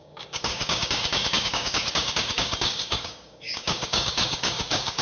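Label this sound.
power hammer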